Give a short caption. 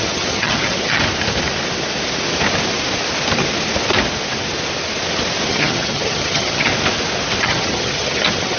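Steady hiss with a thin, steady high tone.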